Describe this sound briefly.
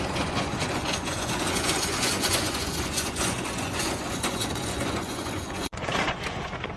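Steady rattling noise of a loaded shopping cart being pushed.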